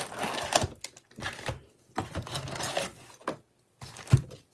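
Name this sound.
plastic wrapper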